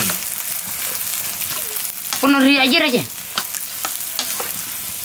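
Bamboo tongs stirring and turning wet nettle leaves in an aluminium pot: a steady crackly rustle with scattered light clicks. Around the middle, a voice briefly calls out, the loudest sound.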